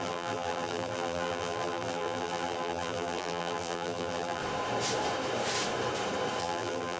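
Motor-driven rotating cylinder of a kinetic stroboscopic light sculpture, running with a steady mechanical drone and a fixed hum. A few brief faint hisses come between about three and five and a half seconds in.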